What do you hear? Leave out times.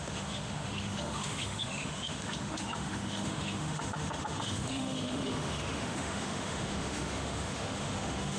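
A brood of young chicks, mostly Transylvania Naked Necks, peeping in many short high chirps, with a mother hen clucking among them.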